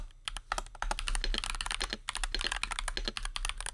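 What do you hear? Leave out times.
Fast, continuous typing on a Nuphy Halo65 mechanical keyboard with Gateron Baby Kangaroo tactile switches, an aluminium plate and double-shot PBT keycaps: a dense stream of key clacks, broken by a few brief pauses.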